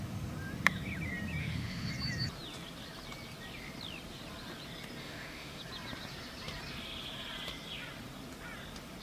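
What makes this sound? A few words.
birds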